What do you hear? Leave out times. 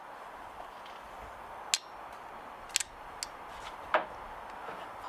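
Kitchen work during cooking: a few short, sharp clicks and taps of utensils, about six in all and spread unevenly, over a steady hiss.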